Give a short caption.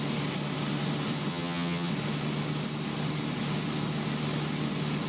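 Single-engine light aircraft's piston engine and propeller running at a steady cruise power, heard from inside the cabin as a loud, unchanging drone with a strong low hum.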